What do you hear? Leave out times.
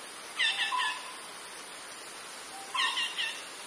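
A bird calling in the forest.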